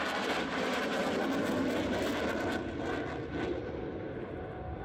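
F-22 Raptor's twin jet engines making loud jet noise as it flies past; the noise is rough and strongest for about three seconds, then fades as the jet moves away.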